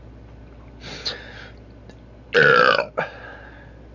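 A man burps loudly about two and a half seconds in, a short, pitched belch that falls slightly, after gulping carbonated malt liquor. A fainter, noisier sound comes about a second in.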